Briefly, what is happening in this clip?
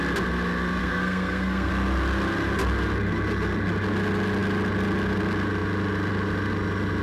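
Race car engine at racing speed, heard onboard.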